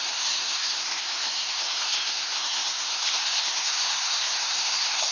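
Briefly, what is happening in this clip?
Hornby O gauge tinplate electric model train running on tinplate track: a steady metallic rattle and hiss of wheels on rail.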